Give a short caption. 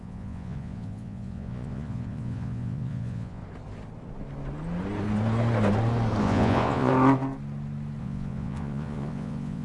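2022 Ford Bronco Raptor's twin-turbo EcoBoost V6 revving hard on dirt.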